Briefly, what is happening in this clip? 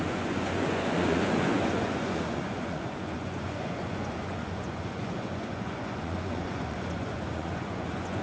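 Small waves washing against the rocky shore, with wind buffeting the microphone.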